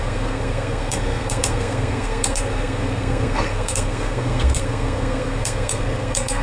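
Scattered clicks of a computer keyboard and mouse, coming irregularly in small clusters over a low steady hum.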